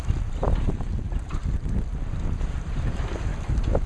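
Wind buffeting the microphone: a loud, unsteady low rumble that covers the scene.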